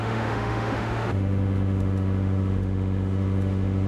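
Heavy diesel wrecker engine running steadily under a heavy tow load, heard right beside its exhaust stack. About a second in, the rushing noise above the engine falls away and the engine note drops slightly, settling into a steady drone.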